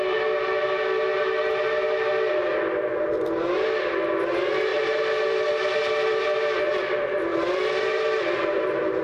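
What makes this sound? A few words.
steam locomotive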